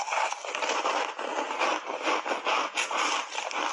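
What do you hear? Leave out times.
Purple refrozen ice chunks coated in matcha milk powder being bitten and crunched in the mouth close to the microphone: a dense, continuous run of crackling crunches.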